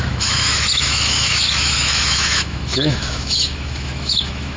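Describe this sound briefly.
Aerosol can of Tal-Strip aircraft paint remover hissing as it is sprayed in long bursts, with a couple of short pauses.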